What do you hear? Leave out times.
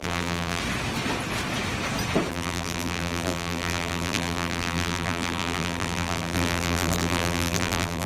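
Waste-sorting machinery running: a loud, steady mechanical din with a constant patter of small clicks and rattles, from a conveyor carrying mixed construction and industrial waste under the intake hood of an Ecohog Airhog EH-81 suction separator.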